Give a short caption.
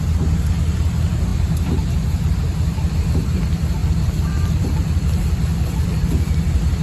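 A Nova Bus hybrid-electric city bus running at a stop: a steady low engine rumble.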